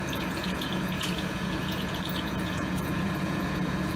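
Bathroom sink faucet running steadily into the basin with its aerator removed, the aerator's screens having been plugged with dirt from the water lines.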